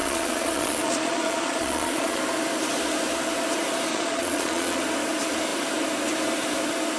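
Professional pet blower dryer running steadily: a constant rush of air over a steady motor hum.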